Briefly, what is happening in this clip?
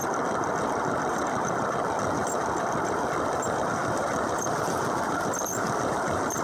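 Lego BNSF diesel locomotive running along its track close by.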